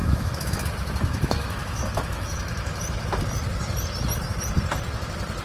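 Several go-kart engines idling together: a low, steady rumble with a few sharp clicks over it.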